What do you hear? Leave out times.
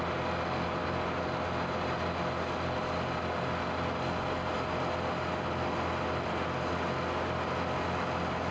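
Heavy engine running steadily at constant speed, an unbroken hum of even pitch and level.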